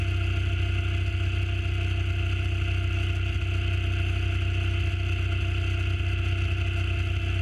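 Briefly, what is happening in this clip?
Suzuki Intruder C800's V-twin engine running at a steady cruise, its pitch holding even throughout; the bike is still being run in.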